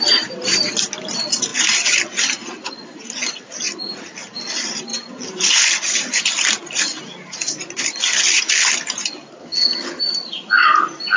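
Plastic weaving wire being handled: strands rustling and clicking against each other in irregular bursts as they are pulled through a tight knotted weave, with brief high squeaks of wire rubbing on wire.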